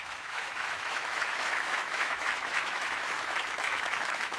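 Audience applauding at the end of a conference talk: many hands clapping together, starting abruptly and staying steady.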